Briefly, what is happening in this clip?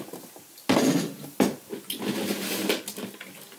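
Belongings being handled and moved about.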